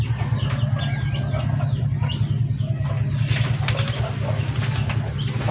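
Birds chirping in quick short calls, over a steady low hum.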